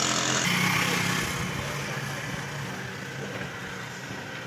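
A motor vehicle engine running, with a loud rushing noise that cuts off abruptly in the first second, then the sound fading steadily over the next few seconds.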